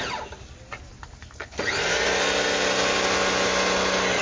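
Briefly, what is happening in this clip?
Pressure washer's motor and pump running with a hiss of spray from a foam cannon laying soap foam on a car, in three runs.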